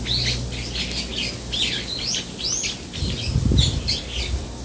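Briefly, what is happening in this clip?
Small birds chirping, many short high chirps repeating throughout, over a low steady hum.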